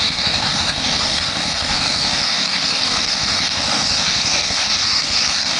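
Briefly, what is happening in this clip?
Homemade table circular saw, belt-driven by a stationary single-cylinder diesel engine, running steadily while ripping sengon wood planks. A high whine of the blade in the wood comes and goes several times as cuts start and end.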